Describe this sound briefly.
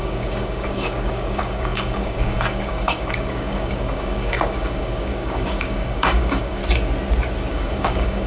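Close-miked eating: chewing with scattered small wet clicks and crunches, ending in a bite into crispy fried chicken.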